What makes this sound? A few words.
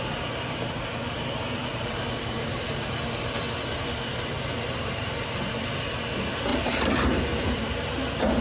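knocks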